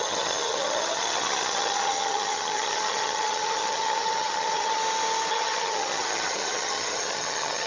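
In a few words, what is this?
vacuum cleaner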